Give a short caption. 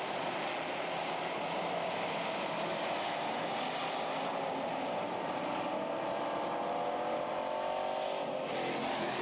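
Several dirt-track super trucks' engines racing around the oval at full throttle, loud and continuous, their pitch rising slowly as they accelerate.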